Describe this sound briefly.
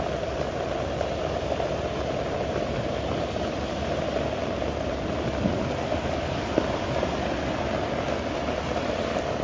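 Steady heavy rain falling, an even hiss with a few sharper drop taps early on.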